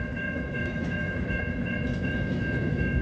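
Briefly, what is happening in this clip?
Container freight train wagons rolling steadily past a level crossing, with scattered wheel clicks over a continuous rumble. The crossing's warning bell rings as a steady high tone over it.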